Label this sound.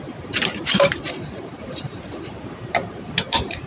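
handling noise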